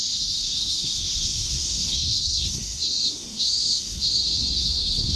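A cicada singing very close overhead: a loud, high-pitched buzz that holds steady, breaks into two short pulses about halfway through, then holds steady again.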